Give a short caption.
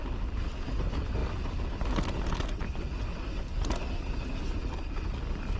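Canyon Torque Mullet full-suspension mountain bike descending a downhill trail at speed: steady wind buffeting the microphone, tyres on dirt and gravel, and frequent short knocks and clatter as the bike hits bumps.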